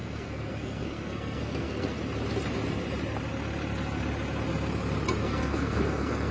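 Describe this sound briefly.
Farmtrac 60 tractor's diesel engine pulling a deep-set, heavily loaded rotavator, its PTO-driven blades churning dry soil. The engine keeps running steadily under the load without stalling, growing gradually louder.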